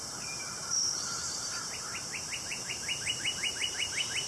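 A bird singing a rapid run of short rising notes, about five a second, beginning about two seconds in, after a single brief chirp about a second in. A steady high insect drone runs underneath.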